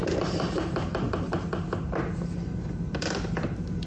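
Light plastic clicking and rattling from an inspection camera's probe and cable being pushed around inside a plastic tool case: a quick irregular run of clicks for about two seconds, then a short burst a little later.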